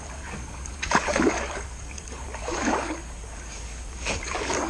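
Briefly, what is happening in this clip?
Canoe paddle strokes in calm river water.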